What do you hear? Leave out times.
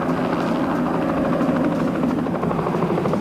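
Helicopter hovering while lifting a load on its sling line: a steady rotor beat with a constant engine hum.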